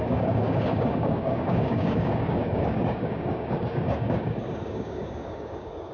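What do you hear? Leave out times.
Duronto Express coaches rushing past on the next track at close range, wheels clattering over rail joints.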